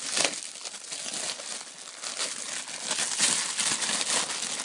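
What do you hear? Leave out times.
Clear plastic wrapping crinkling and crackling as it is worked open by hand.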